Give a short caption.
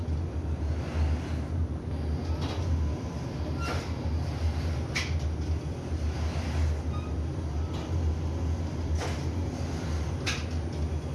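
Machinery of an automated flatbread oven line running.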